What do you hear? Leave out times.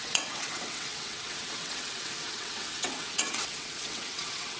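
Pieces of boiled amla (Indian gooseberry) sizzling steadily in hot oil in a pan, while a metal ladle stirs and scrapes the pan, with scattered sharp clicks.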